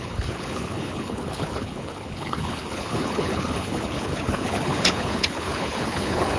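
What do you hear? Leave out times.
Sea waves washing and splashing against the rocks of a breakwater, with wind buffeting the microphone.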